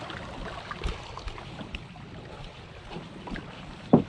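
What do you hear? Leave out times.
Footsteps over rounded beach stones, the cobbles clacking and knocking irregularly underfoot.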